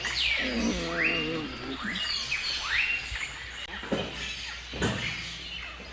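Birds chirping: a run of quick falling chirps, roughly one to two a second, with a short pitched voice-like call about half a second in.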